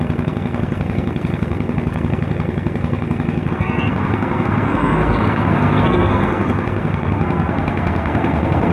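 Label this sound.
boat engine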